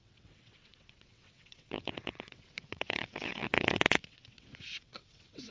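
Dry leaf litter and twigs on the forest floor crackling and rustling as they are disturbed: a burst starting about one and a half seconds in and lasting about two seconds, loudest near its end, then a few faint clicks.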